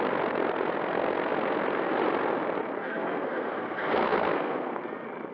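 Brushless electric motor and propeller of an RC Air Tractor running on the ground, heard mostly as a rushing prop wash buffeting a microphone just behind the propeller. The rush swells louder about three and a half seconds in, then eases off.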